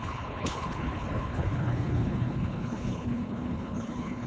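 Sydney Trains Waratah double-deck electric train arriving at the platform and slowing as its carriages pass close by. A low rumble of wheels and motors runs under a steady high whine that fades out early on, and a lower steady hum comes in about three seconds in.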